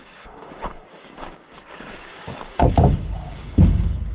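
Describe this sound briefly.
Lumber being handled and set down.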